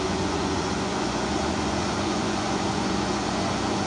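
Heavy diesel engine running steadily, holding a constant pitch.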